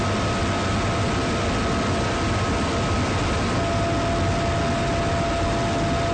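Helicopter in flight heard from inside its open cabin: a steady rushing roar of rotor, engine and wind noise with a constant high whine over it.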